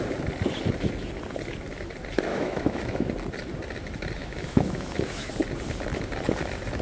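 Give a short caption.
Fireworks crackling and popping in a dense, continuous run.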